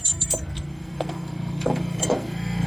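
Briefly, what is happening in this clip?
Steel brake plates and a brake disc clinking and knocking against each other and the housing as they are fitted by hand into a Powertrac tractor's brake assembly.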